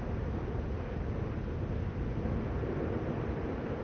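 Steady low rumbling roar of an erupting volcano, lava churning and spilling from an active crater. The roar holds an even level without breaks.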